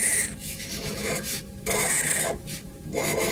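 Black felt-tip permanent marker drawing on paper: a few faint, short scratchy strokes of about half a second each, with pauses between.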